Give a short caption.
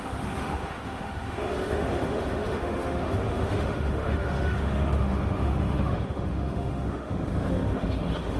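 Engine running and road noise, heard from inside a moving open-sided, canvas-roofed auto-rickshaw (bajaji): a steady low rumble with a rapid pulse.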